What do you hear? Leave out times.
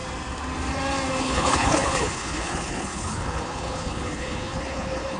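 X-Blaze RC speedboat's water-cooled brushless motor whining at a steady pitch as the boat skims across the water.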